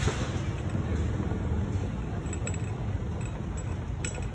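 Open golf-cart-style vehicle running along a gravel farm path: a steady low rumble with a few light ticks and rattles in the second half.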